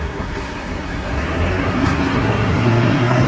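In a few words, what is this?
road traffic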